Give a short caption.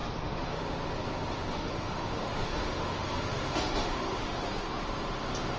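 Inside a Kanto Railway KiHa 5000 diesel railcar gathering speed: a steady rumble of the diesel engine under power and wheels on the rails, with a few sharp clicks from the track.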